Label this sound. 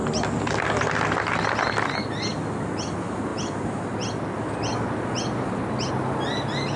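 applause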